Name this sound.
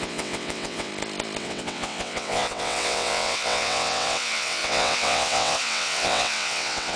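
chainsaw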